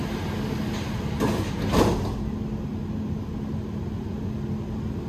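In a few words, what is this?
metro train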